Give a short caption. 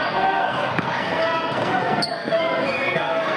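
A basketball being dribbled on a hardwood gym floor, amid continuous chatter and shouts from children and spectators, echoing in a large hall.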